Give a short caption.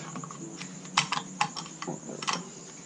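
Irregular metallic clicks and knocks of SKS rifle parts being handled and fitted together during reassembly, with a steady high-pitched whine underneath.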